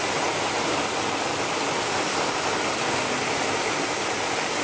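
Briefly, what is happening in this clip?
Steady, even rushing noise of a running watermelon-seed color sorting line, with its machinery running and seeds streaming through.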